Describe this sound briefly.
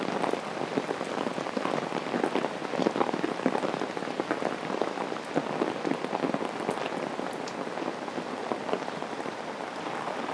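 Heavy tropical rain falling steadily: a dense, even hiss of spatter with many sharp individual drop hits.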